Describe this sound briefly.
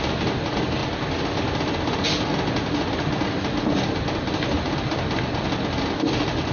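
Diced onion sizzling steadily in olive oil in a nonstick frying pan as it softens, with a few light knocks of a wooden spatula stirring it.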